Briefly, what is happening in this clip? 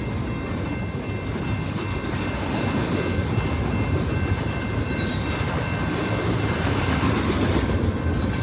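A freight train rolling past, loud and steady throughout, its wheels clicking over rail joints, with a rumble underneath and a thin, steady high-pitched ringing from the wheels on the rails.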